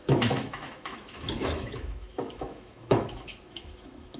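Handling noises as SATA cable connectors are pushed into a bare 3.5-inch hard drive and the drive is shifted on a wooden desk: irregular knocks and plastic clicks, with a sharp click just after three seconds.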